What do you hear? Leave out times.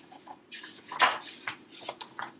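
Pages of a hardcover picture book being turned and handled: a series of short paper rustles and flaps.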